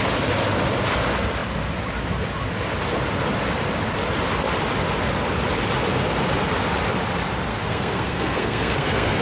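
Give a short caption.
Ocean waves surging and breaking over black volcanic rocks at the shoreline.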